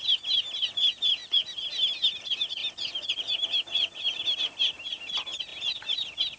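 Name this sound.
duckling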